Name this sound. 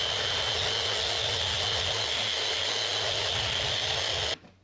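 power tool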